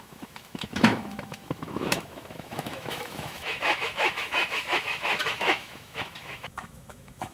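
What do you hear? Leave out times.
A utensil knocking and scraping in a small pot on a tent woodstove as poached pike fillets are lifted out.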